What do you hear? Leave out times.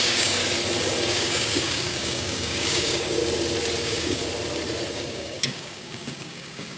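Ground venison frying and sizzling in a cast iron skillet with onions and bell peppers while a potato masher works through the meat.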